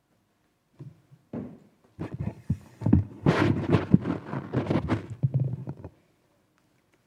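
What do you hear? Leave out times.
Handling noise from a lectern's gooseneck microphone being adjusted by hand.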